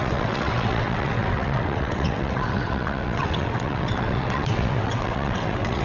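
Table tennis balls clicking off paddles and the tables in a rally, a scatter of short sharp clicks over a steady hall hum, with one loud click about three-quarters of the way through.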